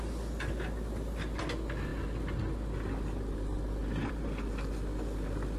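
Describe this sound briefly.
Diesel engine of a JCB 3DX backhoe loader running steadily under load as its backhoe digs, with scattered sharp knocks and clanks as the bucket works the stony ground.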